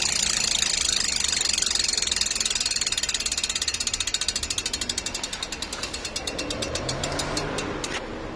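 Mavic Ksyrium Equipe rear hub's freehub ratcheting: rapid pawl clicking that slows into separate clicks and stops about eight seconds in.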